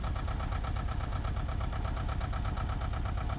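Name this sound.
vehicle engine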